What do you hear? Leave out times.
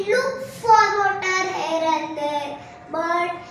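A young girl singing unaccompanied, in several phrases of long held notes with short breaks between them.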